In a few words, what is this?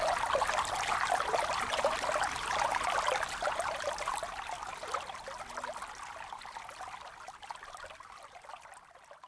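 water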